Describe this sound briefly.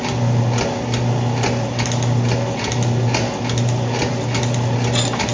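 Atlas metal shaper running, its ram stroking back and forth as the tool planes the cast box bed.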